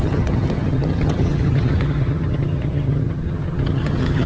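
Saturn V S-IC first stage's F-1 rocket engines firing in a static test: a steady, loud, deep rumble of exhaust noise with occasional crackles.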